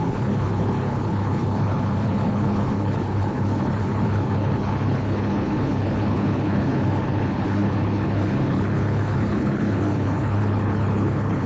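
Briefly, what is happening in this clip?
Twin outboard motors of a passenger speedboat running steadily at high speed: a constant deep drone with a thin high whine over it, above the rush of the wake.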